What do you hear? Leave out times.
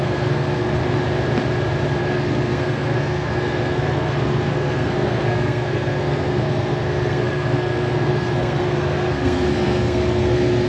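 A steady machine hum with a constant tone.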